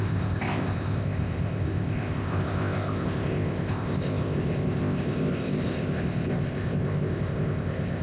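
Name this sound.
tram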